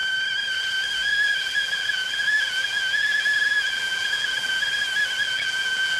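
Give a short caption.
Tea kettle whistling at the boil, a steady, slightly wavering shrill tone over a hiss of steam.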